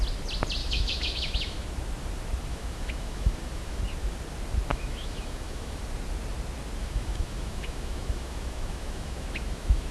Soundscapes > Nature
Birdsong at Lake Clark National Park
Alaska, Bird, Thursh